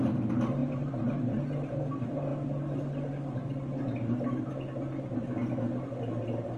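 CO2 gurgling up through hard cider inside a corny keg as gas is forced in through the dip tube to carbonate it: a steady bubbling with many small pops, over a steady low hum.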